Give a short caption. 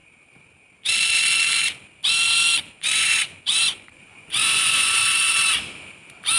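Homemade electric screwdriver, a small DC motor driving the plastic reduction gearbox taken from a 28BYJ-48 stepper motor, switched on in six short runs with no bit fitted, each run a steady gear whine.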